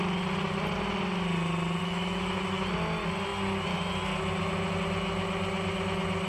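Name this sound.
drone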